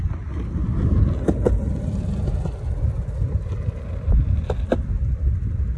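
Skateboard wheels rolling on a concrete path, the rolling noise swelling as the board passes, with two pairs of sharp clacks, about one and a half seconds in and again about four and a half seconds in, as the wheels cross seams in the concrete. A steady low rumble of wind on the microphone runs underneath.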